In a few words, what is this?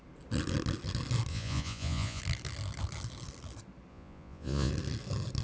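microphone rubbing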